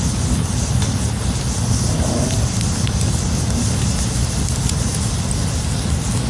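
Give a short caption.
Wood campfire burning, with faint, scattered sharp crackles and pops from the logs over a low steady background.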